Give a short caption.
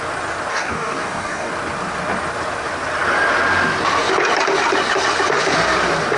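Level-crossing gates swung by hand.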